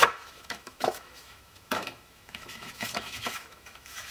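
Sheets of paper being handled and laid down on a glass craft mat: a few short rustles and taps, the loudest right at the start.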